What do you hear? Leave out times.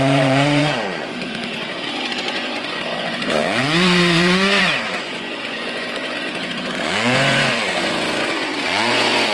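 Large Stihl two-stroke chainsaw cutting into a tree trunk at full throttle while the felling notch is cut, the engine dropping back toward idle and revving up again several times between cuts.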